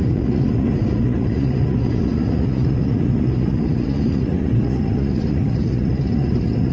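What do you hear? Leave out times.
Steady low drone inside an old diesel railcar under way: the engine running and the wheels rolling on the track.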